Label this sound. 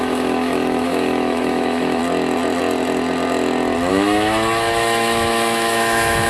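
model airplane engine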